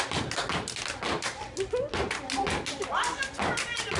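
A crowd clapping and stomping a quick, steady beat for dancers, with voices calling out over it.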